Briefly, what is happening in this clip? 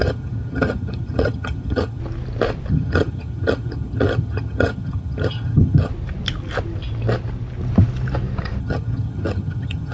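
Close-miked chewing of toasted multigrain avocado egg toast, with irregular crunches and wet mouth clicks between bites.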